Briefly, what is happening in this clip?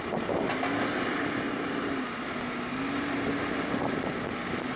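Claas Scorpion telehandler's diesel engine running, its revs rising and falling in waves as it lifts and carries big square straw bales.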